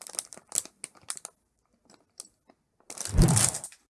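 Thin plastic LEGO polybag crinkling as it is handled, in a run of small crackles, then a louder burst of rustling with a dull thump about three seconds in.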